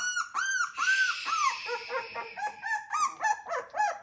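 Nearly three-week-old Miniature Schnauzer puppies whimpering: a run of short, high, arching cries, about two or three a second. A lower cry overlaps them for a moment about two seconds in.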